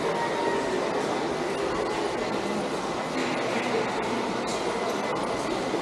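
Steady ambient din of a roofed shopping arcade: shoppers' footsteps and distant voices blending into a continuous murmur.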